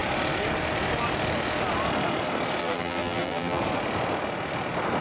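Steady rumble of a vehicle driving slowly over grass, heard from on board, with faint voices in the background.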